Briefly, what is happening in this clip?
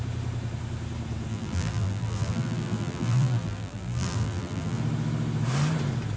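Cold start of a newly installed V8 engine in a Chevy LUV pickup.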